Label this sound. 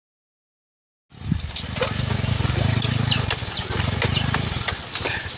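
motorcycle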